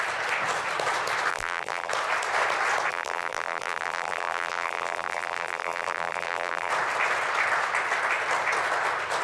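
A seated-turned-standing conference audience of a few dozen people giving a standing ovation: steady, dense applause of many hands clapping.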